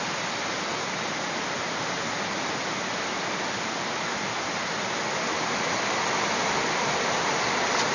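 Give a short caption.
Shallow river water running over a gravel bed: a steady rushing hiss.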